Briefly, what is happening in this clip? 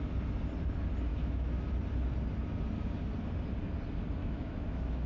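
Low, steady rumble of jet aircraft engines.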